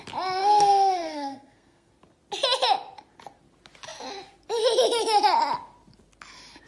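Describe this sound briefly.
A toddler laughing and babbling in about five short bursts with pauses between them, the pitch sliding down within several of them.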